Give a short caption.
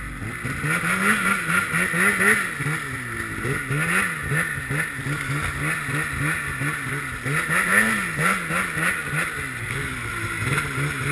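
Snowmobile engine running under load through deep powder, the revs rising and falling over and over with the throttle.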